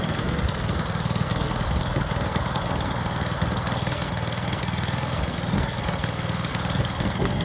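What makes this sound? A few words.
lawn mower engine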